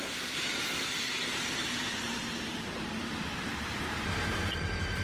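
Brightline passenger train rushing past at speed, a steady loud rush of wheel and air noise. A low, even pulsing joins it about three and a half seconds in.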